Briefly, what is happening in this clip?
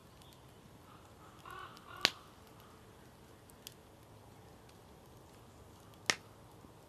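Wood campfire crackling, with a few sharp pops.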